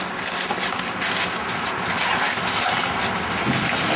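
A sharp click, then a run of irregular light clicks and rattles as the parts of a compressed-air-foam backpack sprayer are handled while it is readied for filling.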